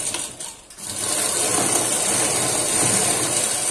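HEMA sewing machine stitching a waistband seam onto a blouse. It runs unevenly for the first second, then steadily from about a second in.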